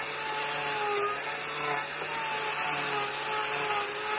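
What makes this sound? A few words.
angle grinder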